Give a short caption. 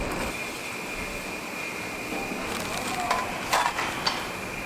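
Steady factory background of large electric fans and machinery running, with a steady high whine.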